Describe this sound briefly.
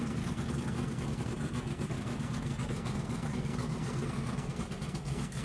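Engine of a pro-street C1 Chevrolet Corvette idling steadily and loudly, holding an even note with no revving.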